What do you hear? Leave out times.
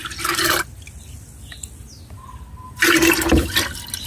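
Liquid fertilizer mix of rice-rinse water poured from a plastic bowl into a plastic watering can partly filled with water.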